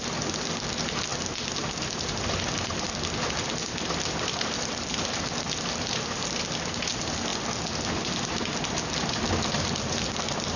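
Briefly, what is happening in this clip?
Heavy rain pouring steadily, a dense hiss with many fine drop ticks.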